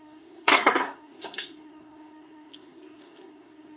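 AR-15 rifle being 'shotgunned': the rear takedown pin pushed out and the upper receiver swung open on its front pivot pin, a metallic clatter about a second in followed by two sharp clicks and a few faint ticks.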